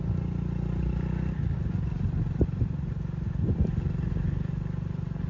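Motorcycle engine running steadily at low speed, with two short knocks about two and a half and three and a half seconds in.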